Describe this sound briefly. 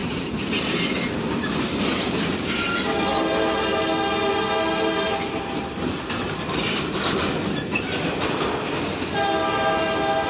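Loaded freight cars rolling past close by with steady wheel rumble and clatter over rail joints. Over it, the locomotive's multi-note K5LA air horn sounds several blasts.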